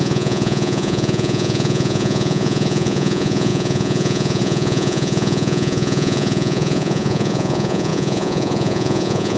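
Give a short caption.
Small outrigger fishing boat's engine running steadily at an even speed with the boat under way, a constant hum with no change in pitch.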